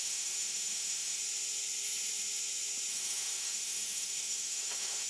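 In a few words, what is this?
lathe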